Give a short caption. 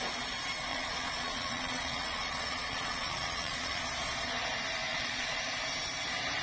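Band sawmill running steadily, its blade sawing lengthwise through a meranti log.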